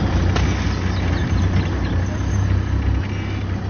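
Game-drive vehicle's engine idling: a steady low rumble that eases a little about three seconds in.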